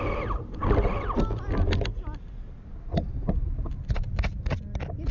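Electric RC truck motor whining steadily for about a second, then several short pitch changes. From about two and a half seconds in comes a quick series of sharp clicks and knocks as the camera is handled.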